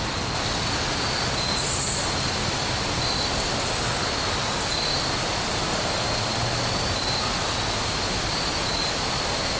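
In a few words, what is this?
insect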